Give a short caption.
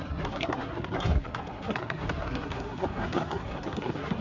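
Toyota Tacoma pickup's engine pulling steadily up a steep, rocky dirt hill, under a constant irregular rattle and knocking of stones and bumps beneath the tyres and the truck jolting over them.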